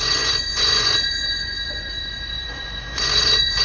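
Desk telephone ringing in the double-ring cadence: two short rings right at the start, a pause of about two seconds, then two more short rings.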